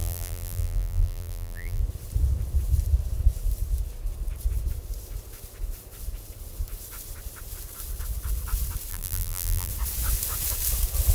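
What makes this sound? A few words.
wind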